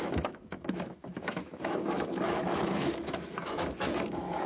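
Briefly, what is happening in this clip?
Clear plastic wrapping crinkling and cardboard scraping as a boxed plastic circular knitting machine is handled and slid out of its box, with many small clicks and rustles.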